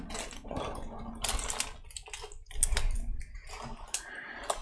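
A large diamond painting canvas in its clear plastic cover being flipped over by hand, the plastic film crinkling and crackling in a rapid, irregular run of clicks. There is a louder handling bump about three seconds in.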